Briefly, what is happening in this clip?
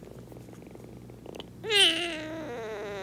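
Kitten purring softly and steadily.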